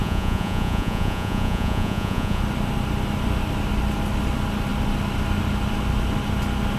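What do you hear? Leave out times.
Steady background machine hum with a low rumble and a few constant whining tones, unchanging throughout.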